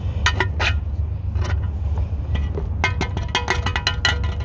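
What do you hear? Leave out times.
A metal rod scraping and tapping inside a cast-aluminium diesel intake manifold, breaking up caked EGR soot and oil sludge.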